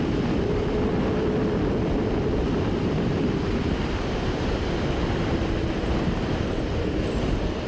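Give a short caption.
Onboard sound of a Honda CBR1000RR's inline-four cruising at steady highway speed: wind rushing over the microphone.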